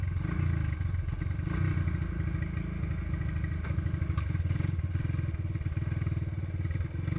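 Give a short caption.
Single-cylinder engine of a small all-terrain vehicle running steadily while riding over a dirt road, heard from on board, with light rattling from the machine.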